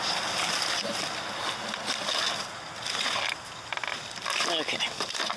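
Crackling and rustling in dry leaf litter, a run of short irregular crunches and clicks, with a spoken "okay" near the end.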